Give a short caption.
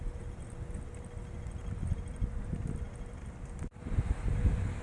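Wind buffeting a phone microphone over outdoor street ambience, with a faint steady hum underneath.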